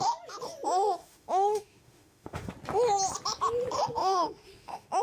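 Baby laughing in several short bouts of high-pitched laughs and coos, with brief pauses between them.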